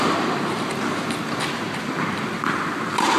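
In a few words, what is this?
tennis racket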